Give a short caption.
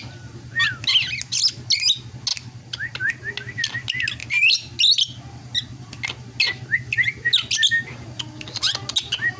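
Young drongo singing: a rapid, varied run of chirps, squeaky notes and short whistles in bursts separated by brief pauses.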